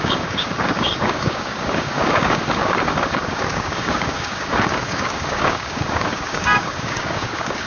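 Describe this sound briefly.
Road and wind noise from a moving bus, taken at its open window, with vehicle horns sounding.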